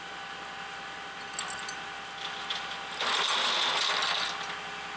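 Metal clinking and rattling as the hook end of a tow truck's winch cable is handled at the edge of the flatbed deck. There are a few light clicks, then a louder clatter lasting about a second just past the middle.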